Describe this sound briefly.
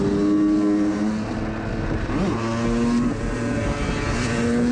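Two-stroke moped engine revving, its pitch climbing and dropping again over and over as it accelerates.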